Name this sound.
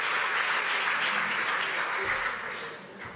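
applause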